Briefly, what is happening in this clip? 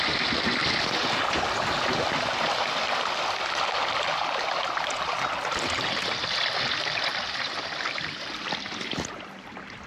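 A small river boat's engine running briefly and fading out.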